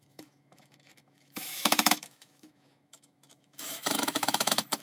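Ryobi cordless drill driving screws into pine boards, in two short runs, the second longer, each with a fast even pulsing. Faint handling clicks come between them.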